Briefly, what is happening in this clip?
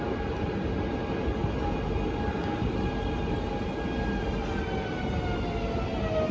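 NSB Class 73 electric multiple unit approaching along a station platform and slowing, with a steady rumble.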